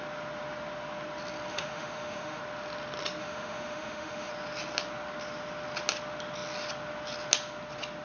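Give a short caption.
Whittling knife slicing chips off a small carved wooden bird: short, crisp cuts and scrapes at irregular intervals.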